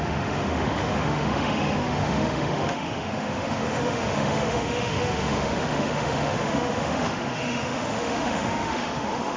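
Heavy municipal cleanup vehicles running steadily, a continuous engine and machinery noise with a faint hum.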